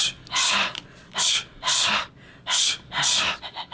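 People breathing hard and in rhythm, with about six sharp, loud, hissing breaths spaced roughly two-thirds of a second apart.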